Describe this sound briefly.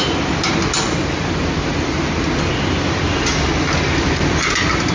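Steady low roar of open gas burner flames, with a few sharp metallic clicks and clatters of a spatula and a wire roasting grill.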